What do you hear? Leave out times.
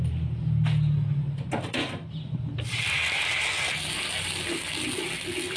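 Brown sugar syrup bubbling and sizzling steadily in a hot wok, with a metal spatula rattling against the pan.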